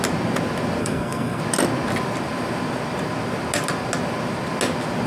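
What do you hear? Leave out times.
Scattered small clicks and taps of a small screwdriver and fingers working on the plastic and metal internal parts of an opened laptop.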